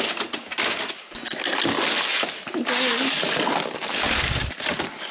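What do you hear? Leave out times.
Mixed household items clinking, knocking and rustling as a cardboard box is rummaged through by hand: a string of short sharp clicks and crinkly handling noises.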